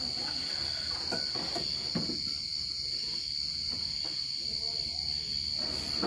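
Crickets trilling in one steady, unbroken high-pitched tone under a low hum. A few short voice sounds come through, the loudest a brief exclamation about five and a half seconds in.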